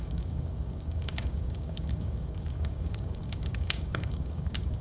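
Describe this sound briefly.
Wood logs burning in a fireplace: a steady low rumble from the flames with irregular sharp crackles and pops, a few louder pops standing out.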